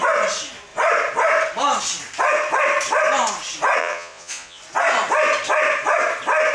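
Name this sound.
dog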